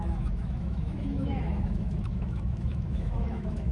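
Restaurant background noise: a steady low rumble with faint voices behind it.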